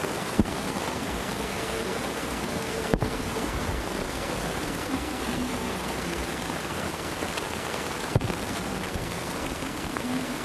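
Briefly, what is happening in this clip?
Distant aerial firework shells bursting.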